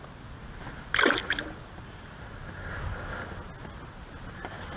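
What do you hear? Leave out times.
Steady high-pitched drone of insects along the pond bank.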